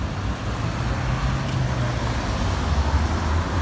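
Road traffic at a city intersection: car engines running as cars wait and pull through, a steady low hum with no sudden events.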